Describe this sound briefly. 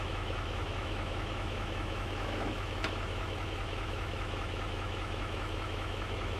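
Chevrolet 2500HD's 6.6-litre Duramax diesel V8 running at low speed while pulling a fifth-wheel camper through a slow, tight turn, heard from a distance.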